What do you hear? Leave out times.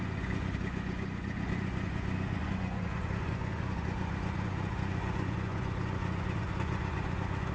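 Craftsman GT6000 garden tractor V-twin engines running steadily.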